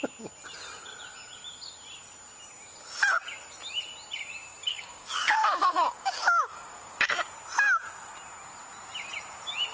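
A blade of grass stretched between the thumbs and blown as a reed whistle, giving a few loud, shrill squawks with bending pitch, the strongest between about four and a half and seven and a half seconds in. A baby laughs along, with birds chirping in the background.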